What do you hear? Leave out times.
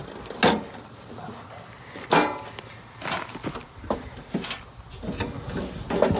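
A sheet-metal electrical meter base enclosure knocks against a wooden post and conduit fitting as it is set in place.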